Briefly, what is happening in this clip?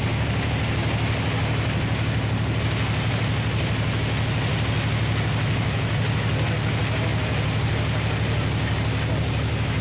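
Heavy truck engine running steadily at highway speed, heard from inside the cab as a loud, constant low drone, with an even hiss of rain and tyres on the wet road over it.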